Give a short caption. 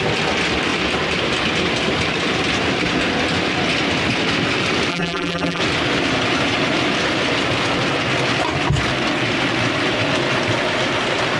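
OO gauge model trains running on the layout: a model locomotive and goods wagons rolling steadily along the track.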